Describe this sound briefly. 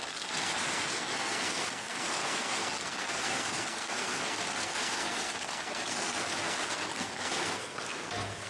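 Plastic tarp crackling and rustling loudly in repeated surges as it is bunched and moved about on a stall floor.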